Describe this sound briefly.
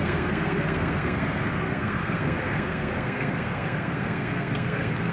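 Inside a VDL Citea 12 m city bus: a steady low hum from the drivetrain with road and cabin noise, loud and even throughout.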